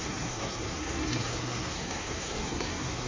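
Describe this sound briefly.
Chicken pieces frying in a pan as coconut milk is poured in: a steady sizzling hiss with faint scattered crackles.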